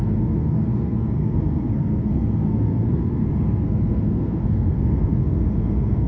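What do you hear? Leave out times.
Steady low rumble of cabin noise inside a Boeing 737 MAX 8 on approach, from its CFM LEAP-1B engines and the airflow past the fuselage, with a faint steady whine above it.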